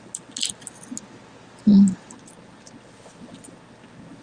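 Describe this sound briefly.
Chewing gum close to the microphone.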